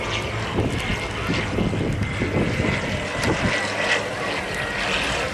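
Engines of two propeller-driven light aircraft droning steadily as they fly past in formation.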